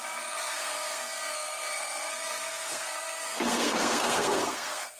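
An RC jet model dropped about 10 cm onto a tabletop: a sudden loud clatter of its landing gear and airframe hitting the table about three and a half seconds in, rattling on for about a second before dying away. Before the drop, only a steady faint hum.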